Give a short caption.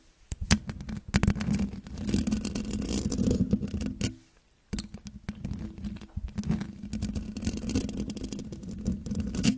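Long fingernails scratching and rubbing across a microphone's metal mesh grille, close up.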